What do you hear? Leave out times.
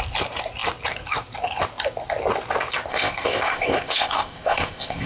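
Close-miked chewing of a mouthful of spicy bibimbap: a continuous run of wet crunching and crackling bites.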